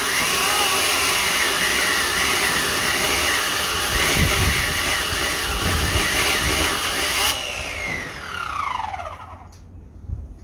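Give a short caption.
Oregon CS1400 15-amp corded electric chainsaw running at full speed, a steady motor whine.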